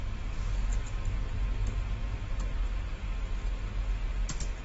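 Computer keyboard keystrokes: a few faint, spaced-out key clicks, two sharper ones near the end, over a steady low hum.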